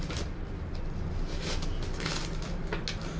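Self-adhesive contact paper rustling and crackling as it is handled and pressed onto a cardboard box, in short irregular crinkles over a low steady hum.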